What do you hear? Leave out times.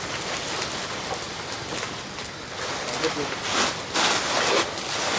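A fire of cleared brush burning, crackling with irregular sharp pops and snaps, a few louder ones standing out.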